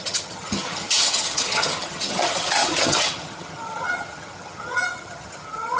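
Steel tape measure being handled and repositioned against a plywood sled: a run of clicks, taps and short scrapes, then three short squeaks near the end.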